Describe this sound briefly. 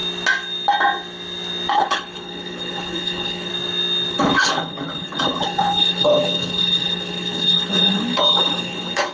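Aluminium cooking pots and lids clanking and knocking on a gas stove: several sharp metallic clanks with short ringing.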